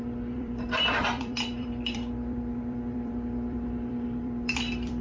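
Table knife clinking and scraping against a small ceramic butter dish while softened butter is scooped out and spread on bread: a scrape with clinks about a second in, a couple of lighter taps after it, and two sharp clinks near the end.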